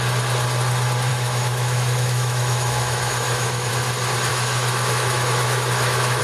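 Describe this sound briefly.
Steady low engine drone from a Stripe Hog water-blasting line-removal truck running in place, with street traffic passing.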